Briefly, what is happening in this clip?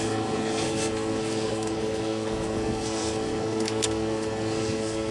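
Scattered light clicks and rubbing of a hand socket wrench turning the oil-pump mounting bolts, over a steady background hum.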